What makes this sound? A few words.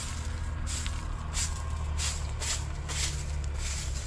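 broom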